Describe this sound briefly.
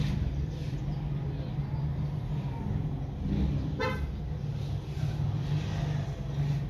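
Steady low hum of a running engine.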